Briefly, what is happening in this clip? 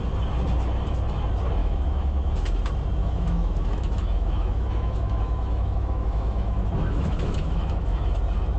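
Front-load garbage truck's engine running with a steady low rumble, heard from inside the cab.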